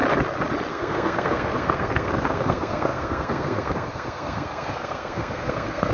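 Gift-ribbon hummers (sendaren) stretched on the bamboo bows of flying bat-shaped kites, buzzing in a steady, rough drone.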